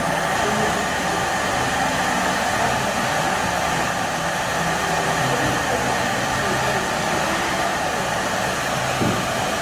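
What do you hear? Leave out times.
Hair dryer blowing steadily on one setting, a constant airy rush with no change in speed.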